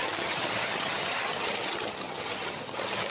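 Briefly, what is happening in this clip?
Bagged garden soil poured out of plastic bags onto a pile, with the bags crinkling.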